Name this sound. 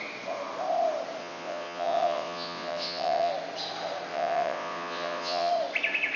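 dove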